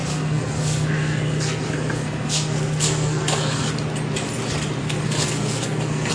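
Steady low hum with faint, scattered rustles and light clicks.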